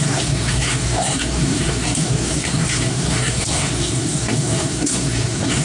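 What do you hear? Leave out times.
Wooden spatula stirring chicken pickle in spiced oil in a wok, the oil bubbling and sizzling, with a few sharp knocks of the spatula against the pan.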